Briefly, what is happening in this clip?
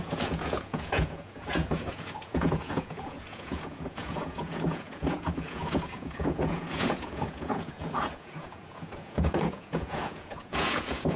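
Items being packed by hand into a cardboard box.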